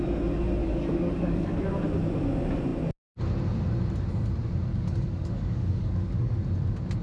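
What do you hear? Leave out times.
Steady low rumble and hum inside a parked airliner's cabin during boarding, with the air conditioning running, faint passenger chatter and a few small clicks.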